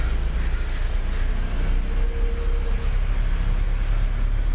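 Steady low rumble of a car engine running, heard from inside the car's cabin.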